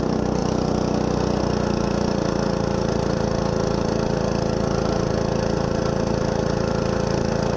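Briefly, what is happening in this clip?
Monster Moto 105 mini bike's small single-cylinder four-stroke engine running at a steady speed under the rider, its pitch holding level.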